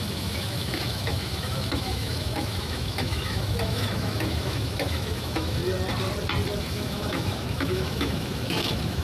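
Metal spatula striking and scraping on a large flat tawa griddle, working tomatoes that sizzle in hot oil. The sizzle runs steadily under the sharp strikes, which come roughly every half second or so, with a quick double strike near the end.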